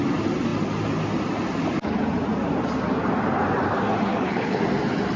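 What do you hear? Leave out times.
Street traffic noise.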